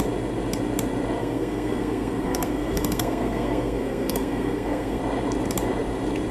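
About ten sharp computer mouse clicks, scattered singly and in quick little runs, over a steady low hum.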